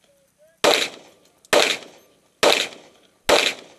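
Competition pistol fired four times at an even pace, just under a second apart, each shot a sharp crack with a short echo trailing off.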